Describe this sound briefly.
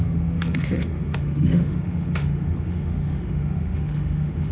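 A few light clicks and taps as two small plastic power banks are held and pressed together by hand, one plugged into the other's Type-C port, over a steady low hum.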